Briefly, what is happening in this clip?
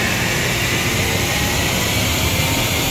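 Ford Explorer ST held at speed on an all-wheel-drive chassis dyno, making a steady, hiss-like rush of tyres, rollers and engine with no rise in pitch.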